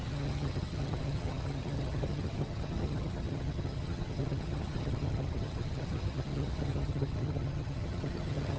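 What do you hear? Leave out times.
A multirotor drone's motors and propellers running steadily as it hovers, heard up close from the camera on board, with a heavy low rumble and a thin steady high whine.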